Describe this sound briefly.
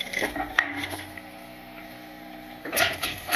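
Load Master Legacy rear loader's packer compacting trash in the hopper.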